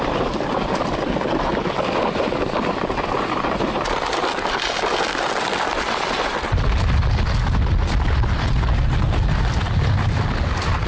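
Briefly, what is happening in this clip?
Wind buffeting the microphone while walking across snowy ice, with a steady crunching hiss of footsteps.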